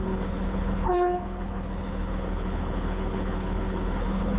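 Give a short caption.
Narrow-gauge steam locomotive standing at a halt, running with a steady mechanical hum of several held tones.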